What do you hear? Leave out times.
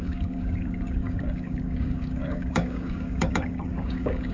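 A boat motor running steadily with a constant hum, over a low rumble of wind and water.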